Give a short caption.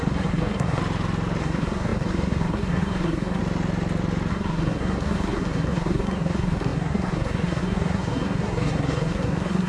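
OREC Weedman SJ800 riding paddy weeder's engine running steadily.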